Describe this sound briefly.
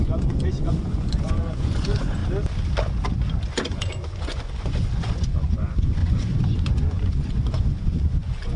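Wind buffeting the microphone in a loud, unsteady low rumble, with faint voices and a few scattered clicks and knocks of gear.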